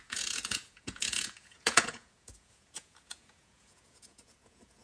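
Snail adhesive tape runner drawn across cardstock in about four short strokes, followed by a few faint clicks of paper being handled.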